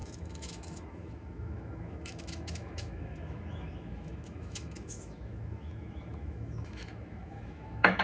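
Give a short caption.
Kitchen knife scraping the skin off fresh ginger and cutting it into slices, a run of short, dry scraping clicks.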